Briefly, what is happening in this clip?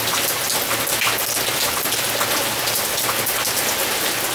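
Gentle rain falling steadily: an even hiss with many close individual drops landing as sharp ticks.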